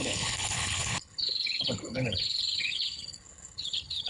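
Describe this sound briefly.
Insects chirping in rapid high pulses, with bird calls and faint voices.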